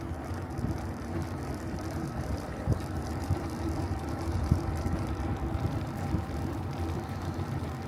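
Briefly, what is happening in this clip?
Bicycle ride heard from on the bike: steady rumble of tyres rolling on the road, with wind on the microphone and a few light knocks from bumps.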